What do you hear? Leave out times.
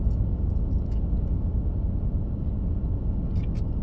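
Close-up chewing of a mouthful of barbecued rib tip, the bark on the outside tough and chewy, with a few sharp clicks from the mouth. Under it runs a steady low hum.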